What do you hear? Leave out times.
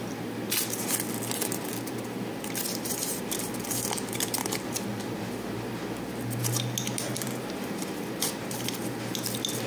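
Scattered light clicks and crinkles of hands handling a small plastic toy figure and its paper leaflet, over a steady low hum.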